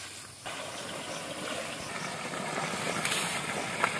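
Fermented jaggery wash pouring and splashing out of a tipped blue plastic drum onto the ground, starting under half a second in and running as a steady wash of liquid.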